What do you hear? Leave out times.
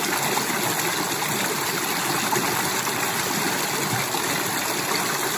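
Shallow creek water babbling steadily as it spills over rocks in a small cascade into a pool.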